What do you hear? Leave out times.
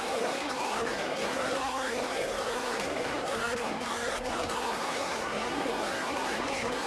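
Stock car V8 engine heard from inside the cockpit, running very loud at a steady high pitch as the car laps at racing speed.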